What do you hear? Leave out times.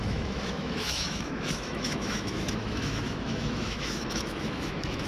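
Honda VTX1800C's V-twin engine running steadily, a low rumble, with clicks and rubbing from a hand handling the camera against a leather jacket.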